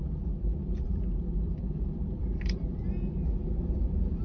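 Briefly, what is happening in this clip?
Steady low rumble in the cabin of a flynas Airbus A320-family airliner on its landing roll, engines and wheels on the runway just after touchdown.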